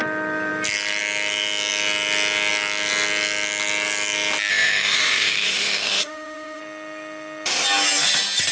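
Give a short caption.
Industrial thickness planer running with a steady hum.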